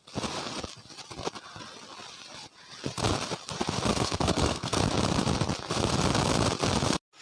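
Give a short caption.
Falling water splashing and gushing close to the microphone, loud and uneven with a few brief dropouts.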